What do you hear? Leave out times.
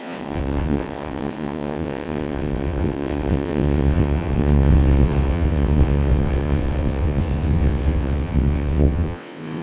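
Union Pacific train passing close by.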